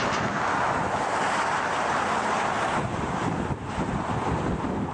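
Steady rushing of cars passing close by on a bridge roadway: tyre and engine noise, a little softer from about three seconds in.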